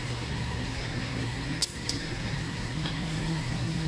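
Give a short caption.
Steady low machine hum, the background drone of a fan or ventilation running.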